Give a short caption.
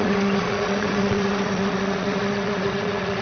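Scania R730's V8 diesel running steadily while the Hiab XS 211 HiPro loader crane's hydraulics work to fold the boom, a steady hum. A few sharp clicks and knocks come from the crane.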